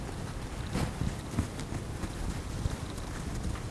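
Fabric and straight pins being handled while a cotton band is pinned to denim: soft rustling with a few light, irregular clicks and taps.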